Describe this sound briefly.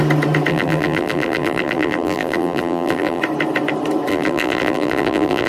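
Kitchen knife rapidly chopping fresh parsley on a plastic cutting board.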